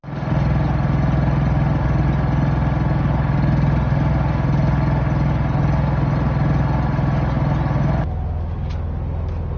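A machine motor running with a steady, even hum. It cuts out for a moment just after the start, then gets quieter and duller about seven and a half seconds in.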